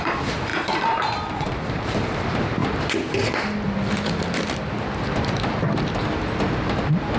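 A kitchen knife filleting a horse mackerel on a wooden cutting board: scattered light taps, clicks and scrapes of the blade against the board and the fish's bones, over a steady background hiss.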